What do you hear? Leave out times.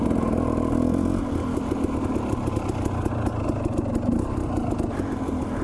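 Dirt bike engine running while riding a trail, its pitch rising and falling again and again as the throttle opens and closes.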